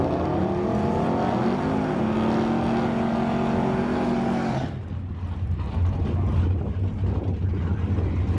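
C5 Chevrolet Corvette's V8 revved up and held high during a burnout, rear tyres spinning and smoking; the revs drop off sharply about four and a half seconds in, and the engine then runs low and rough as the car rolls forward.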